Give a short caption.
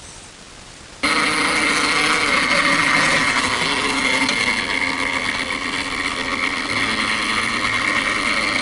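Axial Capra RC crawler's Hobbywing Axe 540 brushless motor and geared drivetrain whining steadily as it crawls over rock, heard close up from on board.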